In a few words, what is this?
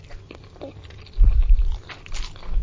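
chewing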